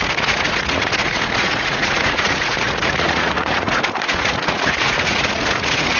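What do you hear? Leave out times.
Steady, loud wind and rolling road noise on the microphone of a moving personal electric vehicle.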